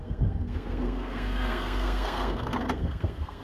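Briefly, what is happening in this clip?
Scania P310 CNG garbage truck running at the rear loader, its engine and hydraulics giving a hum that rises and falls in pitch.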